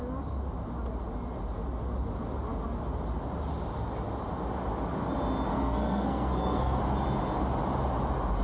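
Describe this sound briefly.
Hong Kong double-decker electric tram running along its track, heard from the upper deck.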